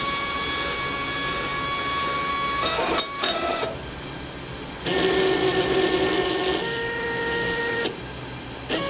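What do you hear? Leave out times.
Arduino-driven stepper-motor power feed on a mini mill whining as it jogs the table, in several runs at different speeds.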